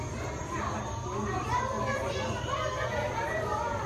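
Background chatter of visitors, children's voices among them, over a steady low hum.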